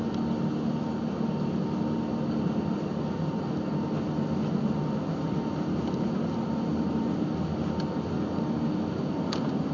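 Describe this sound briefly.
Cabin noise of an Airbus A380 taxiing, heard from a window seat over the wing: the Rolls-Royce Trent 900 engines and the airframe make a steady low rumble with a faint held hum.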